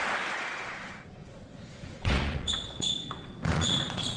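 Applause dying away, then a table tennis rally from about one and a half seconds in: the ball clicking off the bats and bouncing on the table with short ringing pings, two strokes much louder than the rest.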